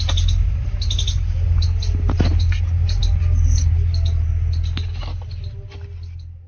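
Newborn puppies squeaking, many short high-pitched peeps while nursing, over a steady low hum. The sound drops out briefly near the end.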